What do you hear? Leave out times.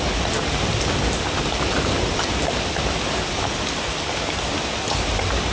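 A dog eating from a wooden bowl of minced meat, egg, watermelon and vegetables: many small irregular wet chewing and smacking clicks over a steady low noise.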